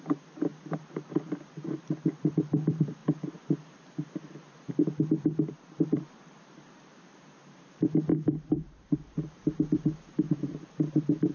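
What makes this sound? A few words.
bird pecking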